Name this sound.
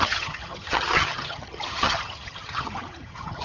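wading footsteps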